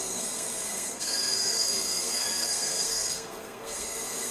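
Electric lift motor of a Robocam S sewer-inspection crawler whining as it drives the camera lift arm down. It is a steady high whine that grows louder about a second in and eases off after about three seconds.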